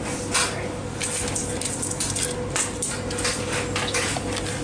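Coins clinking and clicking as they are handled in a dryer's metal coin slide: a run of irregular, short metallic clinks over a steady low hum.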